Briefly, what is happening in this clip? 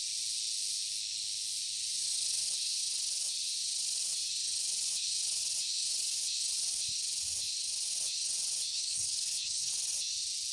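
Dense chorus of insects such as cicadas or crickets: a loud, steady, high-pitched hissing buzz with a fine rapid pulse.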